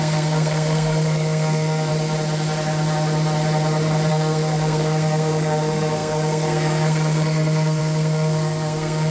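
Electric random orbital sander running at a steady pitch, its spinning pad sanding across a painted MDF panel, giving a constant motor hum.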